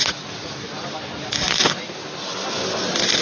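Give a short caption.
Stick-welding arc crackling and sputtering as a rod electrode runs a bead on the corner joint of thin-walled square steel tube.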